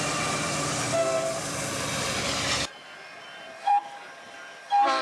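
A Pacific National NR class diesel locomotive passes close by with loud engine and rail noise, sounding a brief horn note about a second in. The sound then cuts to a BL class diesel locomotive in the distance, giving a short toot and then a louder half-second horn blast.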